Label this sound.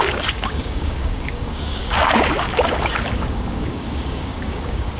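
water splashing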